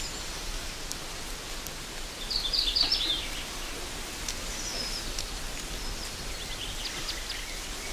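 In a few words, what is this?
bird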